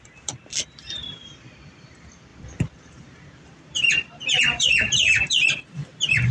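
Birds chirping: a rapid run of high, sharp chirps, about four a second, that starts about three and a half seconds in and comes in two bursts with a short break between them.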